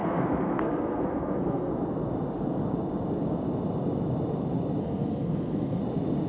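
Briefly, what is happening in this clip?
A 200 mm aerial firework shell bursting.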